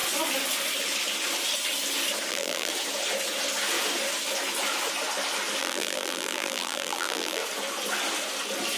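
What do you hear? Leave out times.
Water sloshing and splashing as soapy clothes are rinsed by hand in a plastic tub, lifted, dipped and wrung out, over a steady, even rush of water.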